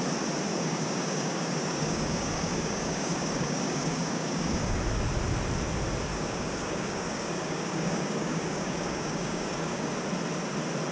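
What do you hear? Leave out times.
Steady hiss of heavy rain mixed with the rush of a river and waterfall during a thunderstorm.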